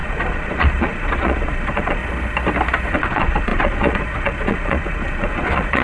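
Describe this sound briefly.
A Realistic TRC-451 CB radio and its wiring being pushed and shuffled into a Jeep Cherokee's plastic dash opening by hand: irregular clicks, knocks and scrapes.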